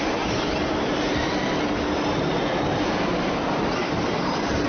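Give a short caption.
Electric 2WD off-road RC buggies racing in a large hall: a steady, dense noise of motors and tyres on the track.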